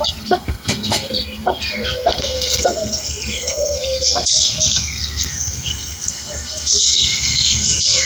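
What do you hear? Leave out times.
Domestic chickens clucking on and off, short calls one after another.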